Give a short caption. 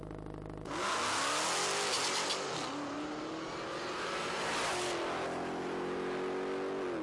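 Car engine starting and idling steadily.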